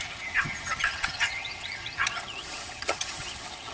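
Small birds chirping in short, scattered calls, with a few sharp clicks among them.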